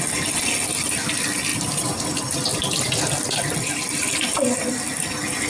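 Kitchen tap running into a stainless steel sink, the stream splashing unevenly as mushrooms are rinsed by hand under it.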